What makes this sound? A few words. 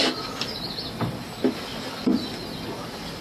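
handsaw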